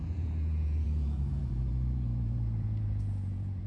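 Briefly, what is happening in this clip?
A car's engine running as it drives slowly past.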